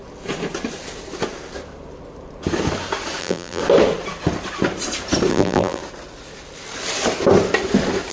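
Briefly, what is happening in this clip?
Cardboard box and styrofoam packaging being handled while unpacking: on-and-off rustling and scraping, with several sharp knocks.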